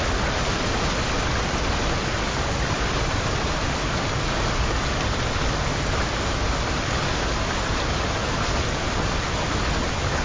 Soundscapes > Nature
Arizona Monsoon, Rain sound
Rain from a Monsoon in Arizona, recorded by me on July 6th 2025, with the occasional far away thunder roaring. Around #11:35 is a BIG close-by lightning strike! My first soundscape recording, there may be faint background noises from time to time!
Arizona, Lightning, Monsoon, Rain, Storm, Thunder, Thunderstorm, Weather